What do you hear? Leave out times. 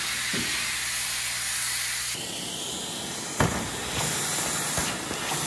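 Vacuum cleaner running with a steady hiss of suction through its hose and metal nozzle.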